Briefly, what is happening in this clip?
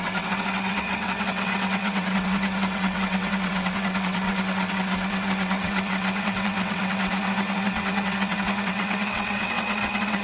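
Philips countertop blender motor spinning up and running steadily, grinding raw mackerel tuna with ice water into a thick fish paste.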